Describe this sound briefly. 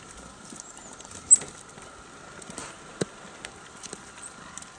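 Tits pecking and tapping at a hanging fat-and-seed cake close to the microphone: irregular sharp clicks and taps, two of them much louder, with short high call notes scattered throughout.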